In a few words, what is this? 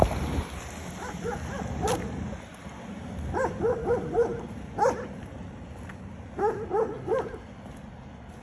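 dog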